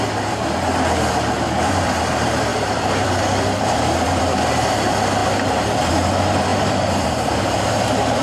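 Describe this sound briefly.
Tatra 815 6x6 trial truck's diesel engine under heavy load, pulling the truck over a steep dirt bank. The engine note rises and falls again and again as the throttle is worked.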